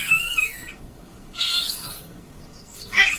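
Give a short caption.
Infant Yunnan snub-nosed monkeys giving high, wavering squeaks in several short bouts, with quiet gaps between.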